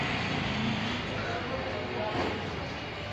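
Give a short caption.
Street ambience: a steady background of traffic noise with indistinct voices of people nearby.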